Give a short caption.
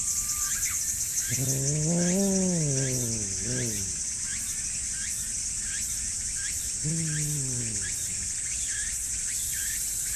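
Tabby cat growling: long, moaning growls that rise and fall in pitch, about seven of them. The cat is warning off a rival cat nearby even while being stroked. A steady high-pitched insect chorus runs underneath.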